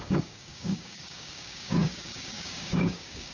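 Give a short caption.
GWR tank steam locomotive working along the line.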